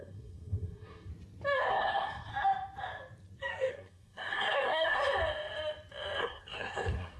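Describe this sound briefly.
A woman sobbing and whimpering in short, wavering cries, broken by sharp gasping breaths.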